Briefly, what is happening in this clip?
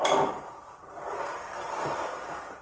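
Glass mixing bowls knocked and slid across a stone countertop.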